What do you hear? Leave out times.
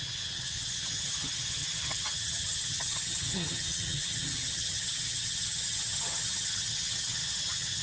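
Steady, high-pitched chorus of insects running continuously.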